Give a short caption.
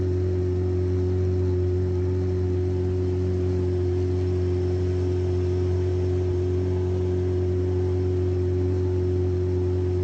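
Outboard motor of a small boat running at a steady cruising speed, a constant, even drone.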